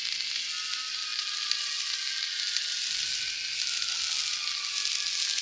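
Steady hissing noise with a faint drawn-out tone that slowly falls in pitch.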